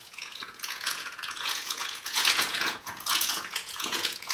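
Thin plastic bag crinkling and rustling in irregular bursts as hands pull a headset out of it.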